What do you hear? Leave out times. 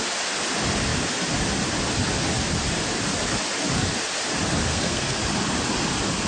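Steady rushing of fast-running monsoon water, floodwater and falls, a loud even hiss with an uneven low rumble underneath.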